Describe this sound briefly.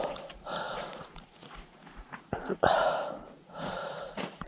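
A hiker walking a gritty canyon trail.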